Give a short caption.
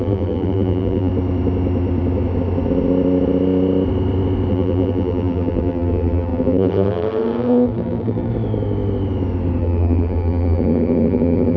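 2007 Triumph Street Triple 675's 675 cc inline three-cylinder engine, breathing through a Roads Italia aftermarket exhaust with its dB killer fitted, pulling under load.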